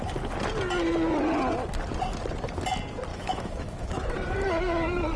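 Horses whinnying, one call about half a second in that falls in pitch and another near the end, with a few hoof knocks on stony ground.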